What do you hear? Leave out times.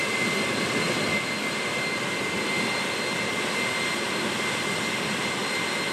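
GE J79 turbojet running loud and steady with a high compressor whine over the roar, just above flight idle.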